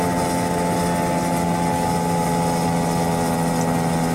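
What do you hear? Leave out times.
Federal Signal STH-10 outdoor warning siren sounding the steady alert signal: a loud, continuous multi-note wail whose pitch sags slowly downward.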